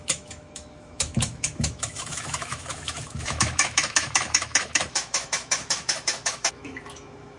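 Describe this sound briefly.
A wire whisk beating eggs in a stainless steel bowl.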